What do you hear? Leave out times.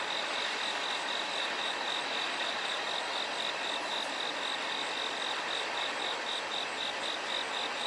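Night chorus of calling insects: a steady high, evenly pulsing trill over a dense, even hiss of many callers.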